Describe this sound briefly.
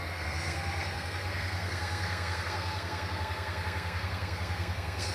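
GM diesel locomotives pulling in, their engines working harder with a steady low rumble and a faint rising whine, and a few clacks over rail joints.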